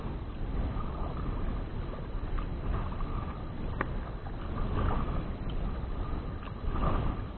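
Kayak paddle strokes: soft watery swishes as the blade dips and pulls through calm river water, about one every two seconds. A single faint click comes near the middle.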